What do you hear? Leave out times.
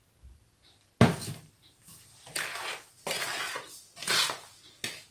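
Metal spoon stirring and scraping flour-heavy cookie dough in a mixing bowl.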